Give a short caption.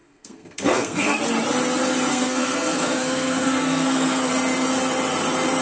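A couple of sharp clicks as the jar is fitted onto an electric mixer grinder.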